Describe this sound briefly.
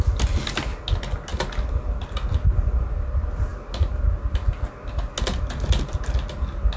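Irregular typing on a keyboard.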